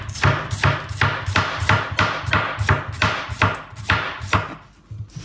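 Knife chopping salad vegetables: about thirteen steady cuts, roughly three a second, stopping a little before the end.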